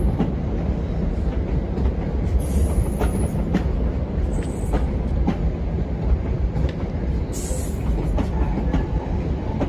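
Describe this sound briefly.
A South Western Railway Class 701 unit's coaches rolling slowly over the rails, moved unpowered as an empty stock transfer: a steady low rumble with scattered wheel clicks.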